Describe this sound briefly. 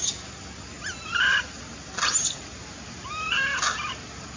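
Monkey calling: about six short, shrill cries and squeals, some bending up and down in pitch, over steady background noise.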